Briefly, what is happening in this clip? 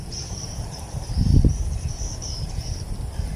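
Insects chirping in a steady high buzz.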